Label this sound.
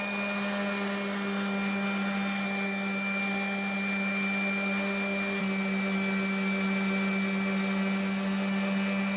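orbital sander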